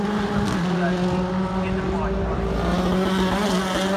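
BTCC touring car engines running hard as the cars pass the corner, a steady engine note held at nearly constant pitch that dips slightly about a second in.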